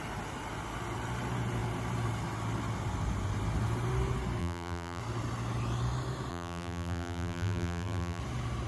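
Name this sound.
tractor engine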